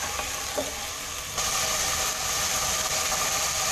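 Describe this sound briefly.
Chopped vegetables sizzling steadily in hot oil in a nonstick pot.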